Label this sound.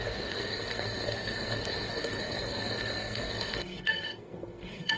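frying pan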